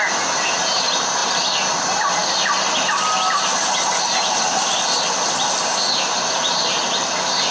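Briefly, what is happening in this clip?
Woodland ambience: birds calling with many short chirps and falling whistles, opening with a quick run of falling notes, over a steady high-pitched drone.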